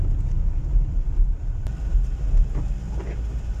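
Car driving on a wet road, heard from inside the cabin: a steady low rumble of engine and tyres.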